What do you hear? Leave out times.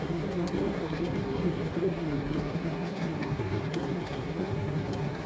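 Wave soldering machine running, a steady mechanical hum and rattle from its finger-chain conveyor and motors.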